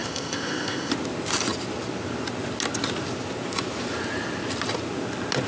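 Small handling clicks and taps of metal tweezers and fingers working at the RAM slot and board inside an open MacBook Pro. Two sharp clicks, one about two and a half seconds in and one near the end, stand out among lighter ticks and soft scrapes.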